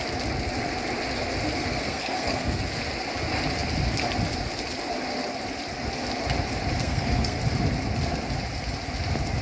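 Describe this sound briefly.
Heavy rain pouring steadily.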